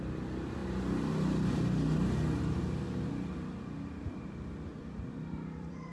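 A motor vehicle passing by: its engine grows louder, peaks about two seconds in, then fades away over the next two seconds.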